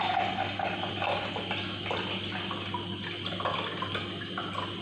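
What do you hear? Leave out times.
Herbal drink poured from a plastic jug through a metal tea strainer into a glass mug.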